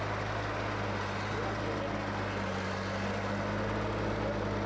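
Small vintage tractor's engine running steadily as the tractor drives through deep mud.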